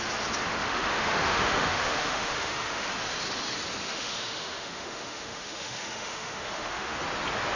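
Ocean surf: waves breaking and washing up the shore, a steady rush that swells about two seconds in, eases off and builds again near the end.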